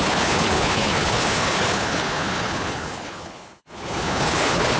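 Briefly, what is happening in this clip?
Steady, loud rush of floodwater pouring out of the Three Gorges Dam's spillway outlets.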